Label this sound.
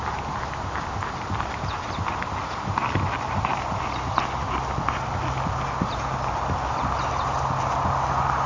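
horse hooves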